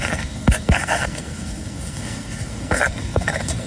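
Stylus tapping and stroking on a tablet's glass screen while letters are written by hand: a few faint, short taps, grouped in the first second and again about three seconds in.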